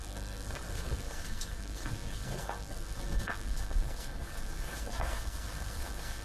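Writing on a board: faint, irregular taps and short squeaky strokes over a low room hum, with no speech.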